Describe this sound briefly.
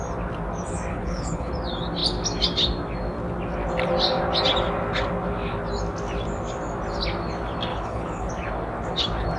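Small songbirds chirping and calling, a constant scatter of short, sharp high notes.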